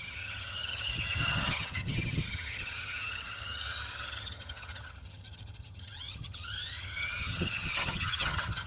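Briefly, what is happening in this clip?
Electric motor and gears of a 1/18-scale RC monster truck whining, rising in pitch each time it accelerates, several times over.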